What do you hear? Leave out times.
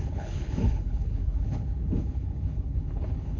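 Steady low rumble of an idling truck engine, with soft rustling of a sleeping bag and bedding being spread out and pulled into place.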